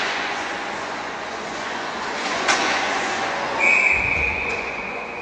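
Ice hockey rink: a sharp crack of puck or stick about two and a half seconds in, then the referee's whistle, one long blast about three and a half seconds in that fades away in the echo of the arena, stopping play.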